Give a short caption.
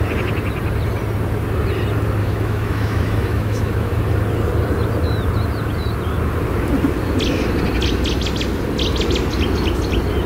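Insects buzzing (mosquitoes and midges) with birds calling.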